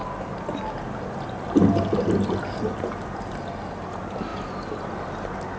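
Water being poured, with a faint falling pitch as it runs. A brief louder, low muffled sound comes about one and a half seconds in.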